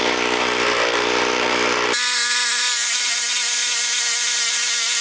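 Makita 12V brushless impact driver hammering a 1 1/4 inch spade bit into pressure-treated lumber. About two seconds in, the low rattle drops out abruptly and it runs on as a steadier whine. The driver is struggling to bore the hole and is judged not powerful enough to finish it.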